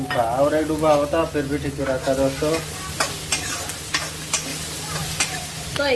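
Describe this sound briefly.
Chopped onions and green chillies being stirred in hot oil in a steel wok: a spoon scrapes and clicks against the pan over a light sizzle.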